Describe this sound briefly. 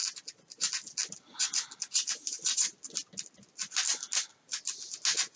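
A knife blade scoring a grid of cuts into foam: a long series of short, high-pitched scraping strokes, one after another with brief gaps. The blade is going dull from cutting foam.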